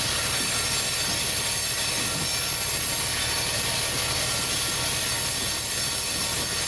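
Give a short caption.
Loaded coal train's freight cars rolling steadily along the rails, wheels running with a constant high squeal over the rumble.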